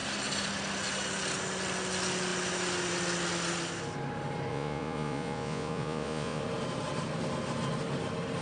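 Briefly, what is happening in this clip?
Tractor-mounted Çelmak maize silage harvester, driven by a Case tractor, chopping standing corn: a loud, steady rush of cutting and blowing.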